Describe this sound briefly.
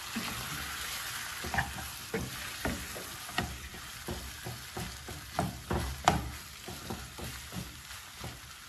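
Raw chicken drumsticks and thighs sizzling in hot butter and garlic in a frying pan: the sizzle is loudest just after the chicken goes in and slowly dies down as the pan cools under the meat. A few sharp clicks and knocks as the pieces are moved about in the pan.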